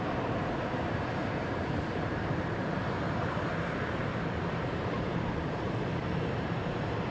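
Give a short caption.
Boeing 737-800's CFM56 jet engines running at taxi idle, a steady, even noise with no change in level.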